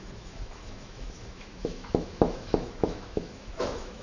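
Felt-tip marker writing on a whiteboard: after a quiet start, a quick run of short strokes and taps in the second half.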